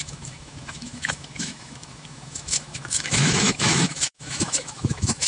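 A metal spoon clinking and scraping in a paper bowl, with faint eating sounds, then a louder spell of clatter about two thirds through as the spoon is set down in the bowl. A few soft knocks follow near the end.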